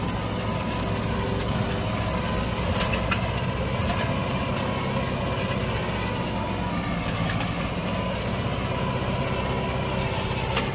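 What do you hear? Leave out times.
New Holland TD590 tractor's diesel engine working under load while ploughing uphill.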